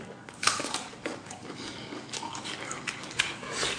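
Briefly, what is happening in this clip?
A person eating braised pork elbow close to the microphone: chewing and biting, with utensils clicking irregularly against the dishes.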